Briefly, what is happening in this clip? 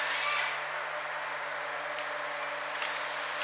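Ponsse Ergo forestry harvester's diesel engine running steadily.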